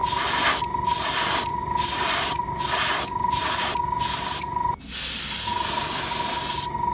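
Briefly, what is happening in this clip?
Airbrush spraying thinned clear lacquer, a hiss of air and paint.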